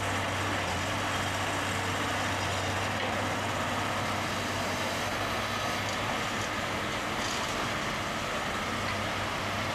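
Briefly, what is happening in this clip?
Diesel engines of a Caterpillar tracked excavator digging and a Mercedes-Benz dump truck standing by, a steady low drone.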